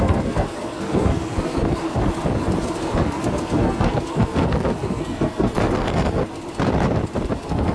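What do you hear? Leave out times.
Passenger train running along the track, heard from inside the carriage: a continuous, dense rattle of wheels and carriage on the rails.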